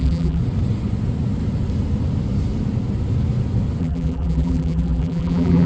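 A steady low rumble, with a single sharp click just after the start.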